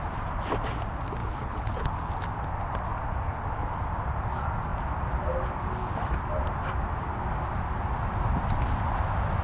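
Footsteps on grass and rustling handling noise from a hand-held camera being carried, over a steady low rumble of wind on the microphone, with a few soft clicks.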